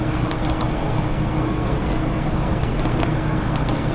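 A handful of faint, scattered clicks at a computer while browsing a registry tree: a few close together about half a second in, more near three seconds and one near the end, over a faint steady hum.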